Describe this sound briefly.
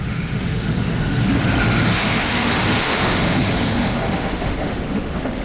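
A derailed diesel locomotive and its train passing close by off the rails, wheels grinding through the ballast.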